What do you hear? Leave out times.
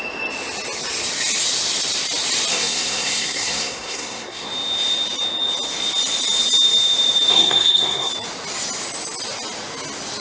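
Union Pacific intermodal freight train rolling by, its wheels squealing against the rail. Several high-pitched squeals come and go over the steady rumble of the cars.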